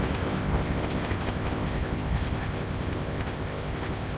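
Steady wind rush on the microphone in an open-cockpit kit car at track speed, over the car's Yamaha R1 inline-four motorbike engine running.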